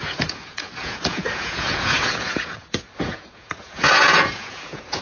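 Rhubarb stalks being cut with a knife and pulled from the plant: rustling of the large leaves with a few small snaps and clicks. About four seconds in there is a louder, brief rustle as a cut stalk is swung out toward the tray.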